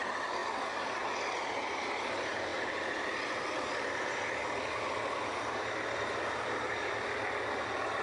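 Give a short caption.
Drilling rig machinery running steadily: a loud, even engine drone with a hiss above it and no breaks.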